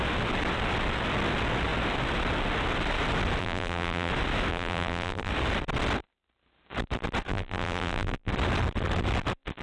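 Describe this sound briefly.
Loud steady noise carried over the 5.8 GHz FPV video link.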